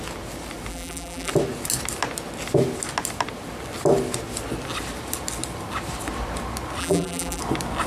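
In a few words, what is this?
knitting needles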